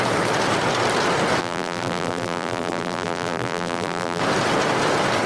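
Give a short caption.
Steady rain falling: an even hiss with a faint patter of drops.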